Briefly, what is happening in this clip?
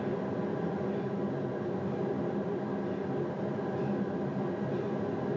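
Recording of two industrial fans played back as white noise: a loud, steady drone of running fans with a hum of several steady tones.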